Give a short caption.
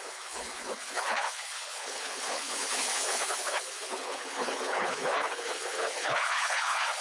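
Sea waves washing and breaking against the concrete tetrapods of a breakwater: a steady, surging rush of surf that swells and fades, with a few sharper splashes.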